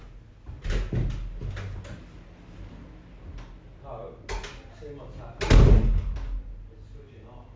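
A door banging and several lighter knocks and bumps, the loudest bang about five and a half seconds in, with faint muffled voices in the background.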